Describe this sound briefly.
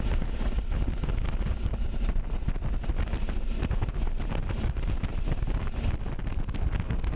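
Motorcycle ride with heavy wind buffeting on the microphone at speed.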